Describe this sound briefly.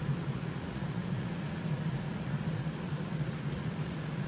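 Steady low mechanical hum over an even hiss, unchanging throughout, like a motor or fan running.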